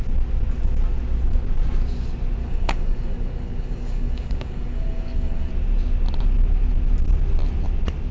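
Bus cabin noise while driving: a loud, steady low engine and road rumble, with a sharp knock or rattle about two and a half seconds in and another near the end.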